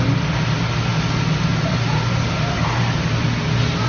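Steady low hum with an even hiss over it, the running equipment of a store floor full of aquarium tanks. Faint voices can be heard in the background.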